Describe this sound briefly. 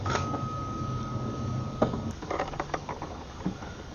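Scattered light clicks, scrapes and rustles of gloved hands and tools working around the serpentine belt and tensioner in an engine bay.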